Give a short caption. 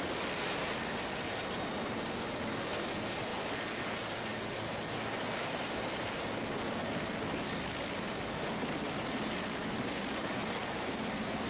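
Mi-17V-5 helicopter's twin turboshaft engines and main rotor running steadily on the ground.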